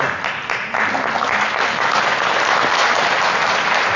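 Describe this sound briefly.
Audience applauding in an arena.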